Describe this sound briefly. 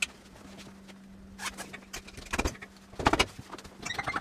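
Irregular clanks and knocks of metal as a straight-six engine and gearbox, slung from straps on an engine crane, are worked up out of a car's engine bay.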